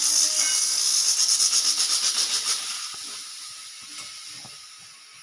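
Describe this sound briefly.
Pressure cooker whistle venting steam.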